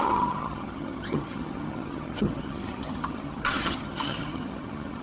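Thin clear plastic packaging being handled: a short rustle just after the start, then a few scattered clicks and crackles.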